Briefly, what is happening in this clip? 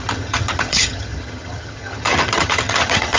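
Knife cutting a sheet of LCD polarizer film laid on foam: scattered clicks and taps from the blade and sheet being handled.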